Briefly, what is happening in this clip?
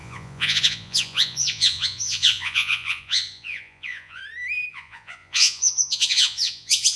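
Caged long-tailed shrike (cendet) singing hard: bursts of fast, high, chattering notes and rapid trills.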